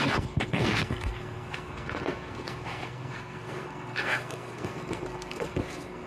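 Parcels wrapped in brown packing tape being handled and moved: loud rustling in the first second, then a few scattered knocks and another rustle about four seconds in.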